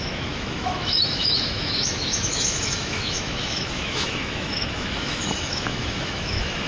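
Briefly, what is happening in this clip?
Steady outdoor background noise, with clusters of short, high chirping calls coming and going through it.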